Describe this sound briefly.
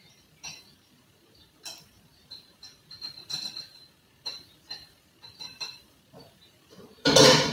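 Dishes and cutlery clinking and clattering in a string of irregular knocks.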